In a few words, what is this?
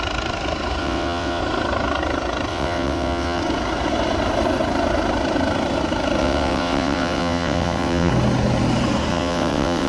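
helicopter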